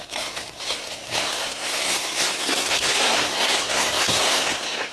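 Dry leaves, twigs and brush crackling and rustling as someone pushes through thick undergrowth on foot, starting suddenly about a third of half a second in.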